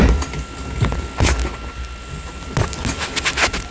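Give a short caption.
Irregular light knocks and clicks of handling noise, about a dozen scattered through, with no drill running.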